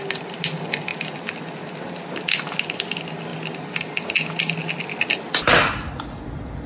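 Small screwdriver and fingers working on a plastic diffuser base: scattered light clicks and ticks as screws holding the ultrasonic atomizer disc are undone, with a louder click near five and a half seconds in as the part is handled.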